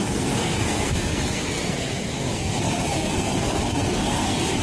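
Surf breaking and washing up a sandy beach, a steady rush of waves, with wind buffeting the microphone.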